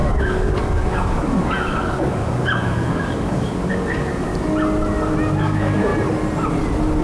N Quay, Padstow, UK - Padstow Harbour
A bit breezy but a quiet Sunday afternoon off season.
England, United Kingdom, 7 March 2022, 15:00